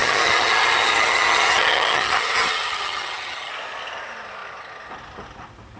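Angle grinder cutting through a steel exhaust pipe with a steady high-pitched grinding, then let go about two seconds in and spinning down, fading away over the next few seconds.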